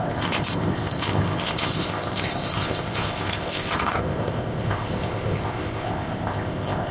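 Coins fed one after another into a railway ticket vending machine's coin slot, clinking and rattling into the mechanism for about four seconds. Near the end the machine gives two short beeps.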